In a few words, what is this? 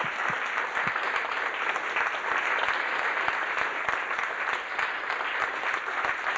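audience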